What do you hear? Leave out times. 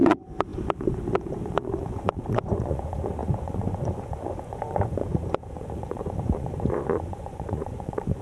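Muffled low rumble of river water moving over a camera held underwater, with scattered sharp clicks and knocks.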